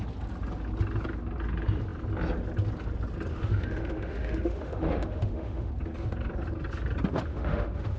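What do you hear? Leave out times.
Electric cement mixer running steadily, its drum turning a wet cement-and-lime mortar mix, with irregular scrapes and knocks of a shovel digging sand.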